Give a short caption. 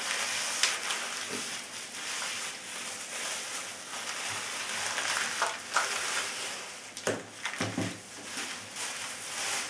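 Plastic bubble wrap crinkling and rustling as it is handled and pulled off a rifle scope, with a few sharper crackles along the way.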